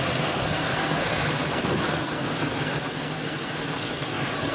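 Car engine idling steadily, a low even hum with no changes in speed.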